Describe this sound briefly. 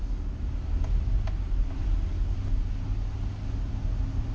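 Steady low rumble of engine and road noise inside a moving cargo van's cab.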